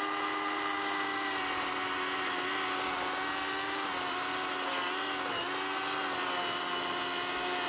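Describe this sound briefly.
Ryobi ONE+ 18V HP brushless 10-inch chainsaw.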